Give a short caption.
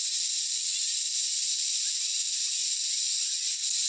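A steady, high-pitched hiss with no low end.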